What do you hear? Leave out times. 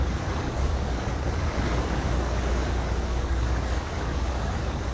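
Steady rushing noise aboard a moving excursion boat: engine and water wash along the hull, with wind buffeting the microphone as a strong, wavering low rumble.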